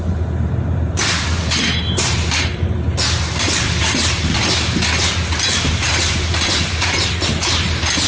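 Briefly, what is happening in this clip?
Dense, rapid metallic clicking and clattering over a steady low hum, from a motorized kinetic sculpture twisting a bundle of wires inside a suspended metal frame.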